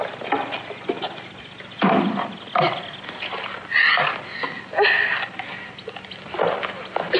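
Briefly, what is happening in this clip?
A young girl's straining grunts and breaths as she struggles up onto a pony, mixed with scattered sharp knocks and thumps.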